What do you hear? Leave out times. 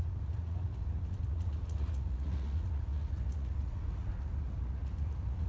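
A double-decker bus's engine and road noise drone steadily inside the upper deck while it cruises. It is a constant low hum with faint light rattles over it.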